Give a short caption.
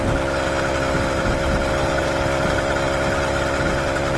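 Small 80cc two-stroke motorized bicycle engine running steadily at cruising speed, over a rough rumble of wind on the microphone.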